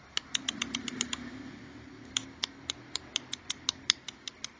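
A person's mouth clicks imitating a house gecko's chirping call: a quick run of about seven sharp clicks, a short pause, then a longer run of evenly spaced clicks at about five a second.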